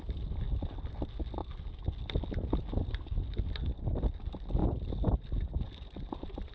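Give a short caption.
Wind buffeting the camera microphone, with the crunch and rattle of mountain-bike tyres rolling slowly over loose gravel.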